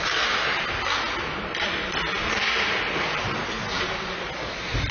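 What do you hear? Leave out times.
Ice hockey play in a rink.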